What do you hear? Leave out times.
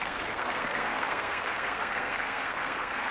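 Audience applauding.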